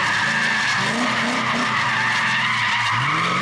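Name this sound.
drift car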